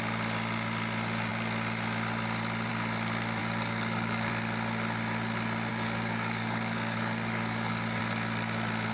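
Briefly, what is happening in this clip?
Fiat 500 Special tractor's diesel engine running at a steady, unchanging speed while driving, heard from the driver's seat right beside the upright exhaust pipe.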